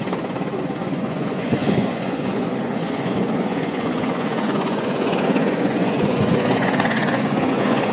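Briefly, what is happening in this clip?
Westland Sea King search-and-rescue helicopter approaching, its rotor and engine noise growing steadily louder.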